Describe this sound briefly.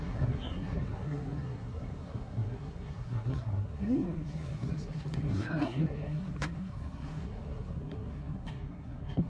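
Passenger lift climbing inside the Eiffel Tower, heard from inside the cabin: a steady low rumble and hum.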